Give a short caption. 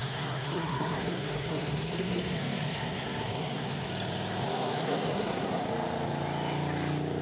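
Monster truck engine running loud, its revs rising and falling as the truck drives.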